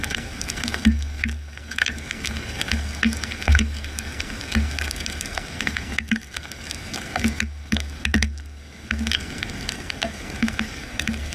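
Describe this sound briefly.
Hailstones striking the ground and the camera close by: a dense, irregular patter of sharp clicks and ticks, some much louder than others. Wind rumbles on the microphone off and on underneath.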